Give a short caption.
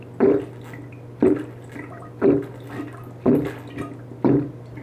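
A person gulping orange juice straight from a large plastic bottle.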